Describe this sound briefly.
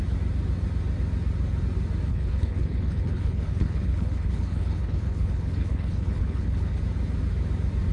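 Freightliner Cascadia's diesel engine idling, heard inside the cab as a steady low rumble.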